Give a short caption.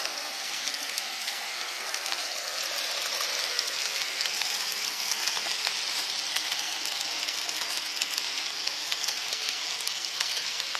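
TT:120 model Peak diesel locomotive and its coaches running on the layout track: a steady whirring hiss of the small motor and wheels on the rails, with scattered light clicks.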